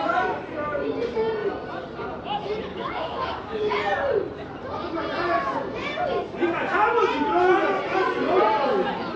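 Several voices talking and calling out over one another, fairly high-pitched, as from players and onlookers around a football pitch.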